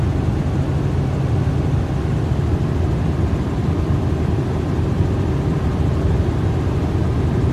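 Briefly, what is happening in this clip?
Helicopter in flight heard from inside the cabin: a loud, steady drone of the engine and rotor with a constant low hum.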